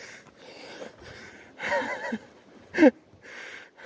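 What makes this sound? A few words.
breathing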